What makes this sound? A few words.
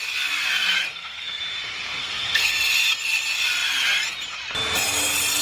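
circular saw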